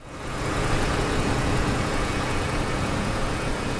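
The twin-turbocharged 6.0-litre W12 of a 2023 Bentley Flying Spur Speed idling steadily, heard from outside the car, fading in over the first half second.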